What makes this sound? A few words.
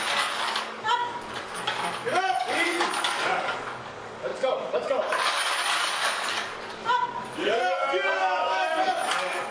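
lifting chains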